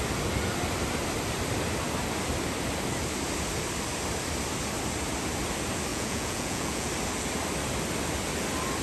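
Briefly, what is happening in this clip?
Steady rush of turbulent water churning below a dam's outflow.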